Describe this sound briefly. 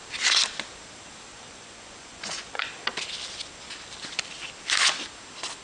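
Cardboard magic wallet with ribbon hinges being flipped open and shut by hand: sharp taps of the card flaps and short paper rustles, about ten of them at uneven intervals.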